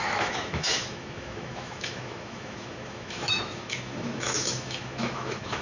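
Eating sounds: crunchy bites and chewing of a cucumber stick, with a few light clinks of cutlery against dishes. One clink, with a brief ring, comes about three and a half seconds in, just before a burst of crunching.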